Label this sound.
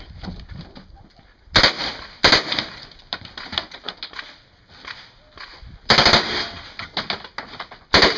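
submachine gun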